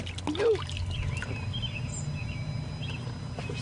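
Bath bombs dropped by hand into a shallow inflatable pool, with two short splashes near the start. Then a steady low outdoor background with faint bird chirps.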